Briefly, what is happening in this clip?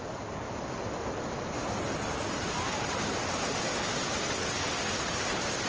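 A river in flood, overflowing its banks: a steady, loud rush of fast floodwater.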